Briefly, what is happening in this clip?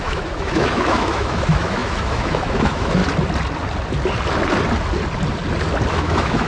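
Small sea waves lapping and sloshing against shoreline rocks.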